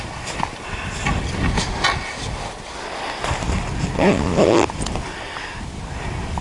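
Snowshoes tramping through deep snow: irregular soft crunching, thudding steps, with a few sharp clicks from the poles.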